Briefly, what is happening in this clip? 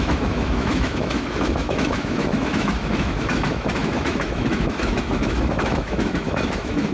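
Passenger train running at speed: a steady rumble with the clickety-clack of the carriage wheels on the track, heard at an open carriage window.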